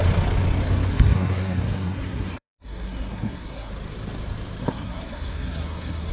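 A motor vehicle running with a steady low rumble, fading slightly, which cuts off abruptly about two and a half seconds in. After the cut comes a quieter steady outdoor hiss, with one faint click partway through.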